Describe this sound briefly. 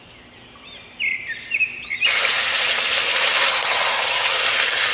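Small birds chirping repeatedly.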